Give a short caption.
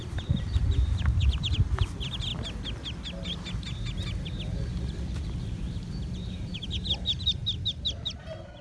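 Ducklings peeping in quick runs of high cheeps.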